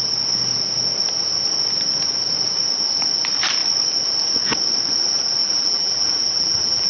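Insects trilling in one steady, unbroken high-pitched tone. A brief scrape comes about three and a half seconds in, and a few faint clicks are scattered through it.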